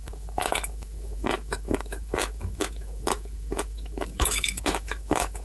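Close-up crunching and chewing of dry Turkestan edible clay: a series of sharp crunches every half second to a second, the loudest about four and a half seconds in.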